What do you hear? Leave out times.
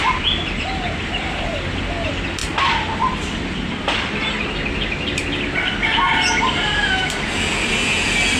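Birds calling over and over in short arched chirps over a steady background hiss, with a few sharp clicks from pruning scissors snipping the ficus bonsai's leaves.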